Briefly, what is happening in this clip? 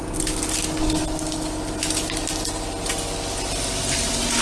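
Kubota mini excavator's diesel engine running, its note swelling and easing as the hydraulics are worked, while the bucket and thumb dig and rake through brush. Repeated sharp cracks and knocks of branches and the bucket are heard, with stretches of scraping and rustling.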